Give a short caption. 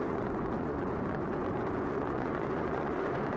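Onboard audio of an AtomRC Swordfish twin-motor FPV plane in flight: the electric motors and propellers whine steadily over heavy wind rush.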